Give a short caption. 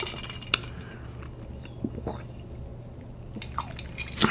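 Close-miked mouth sounds: soft wet clicks of chewing.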